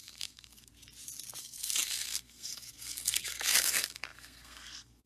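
Paper envelope being torn open by hand: ripping, rustling paper in two stretches, one about two seconds in and a louder one around four seconds, with small crinkles between.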